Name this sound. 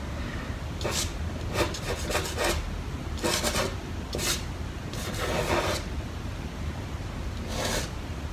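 pastel on paper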